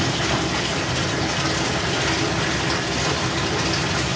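Steady rushing noise with a faint low hum under it, unchanging throughout.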